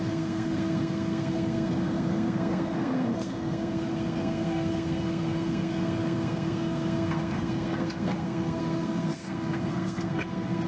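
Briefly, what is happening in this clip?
Circular sawmill running as a log on the carriage is worked past the large blade.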